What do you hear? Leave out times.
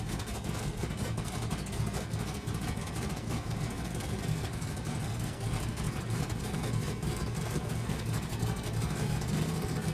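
Supercharged engine of a 1963 Ford Galaxie, its blower sticking up through the hood, running loudly at idle.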